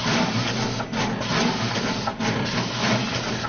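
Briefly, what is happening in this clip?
Manncorp pick-and-place machine running.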